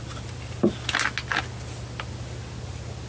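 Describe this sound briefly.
Light tabletop handling of a small container of foil flakes and the flakes themselves.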